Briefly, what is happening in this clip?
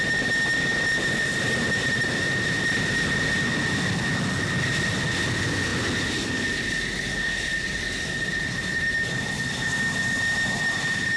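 F-16C fighter jet engine running at taxi power: a steady high-pitched whine over a low rumble.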